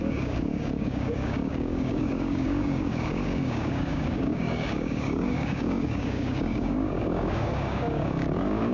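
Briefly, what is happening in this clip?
Motocross bike engine heard close up from the bike, running hard on a muddy track.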